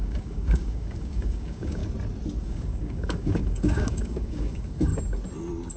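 A car being driven: a steady low rumble with scattered knocks and rattles.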